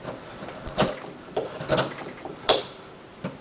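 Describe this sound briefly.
Folding knife blade carving into a clamped block of softwood.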